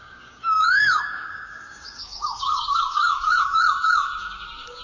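A loud, high-pitched warbling tone like a siren: one swoop up and down about a second in, then a quick run of about six wavering swoops.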